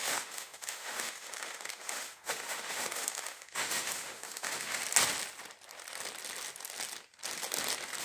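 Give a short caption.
Plastic courier mailer bag crinkling as it is handled and ripped open.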